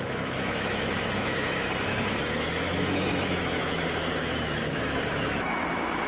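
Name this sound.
wheel loader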